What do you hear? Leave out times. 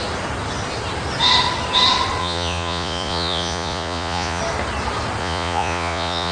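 Water sloshing and splashing in a plastic tub as toys are scrubbed by hand, with many small birds chirping in the background.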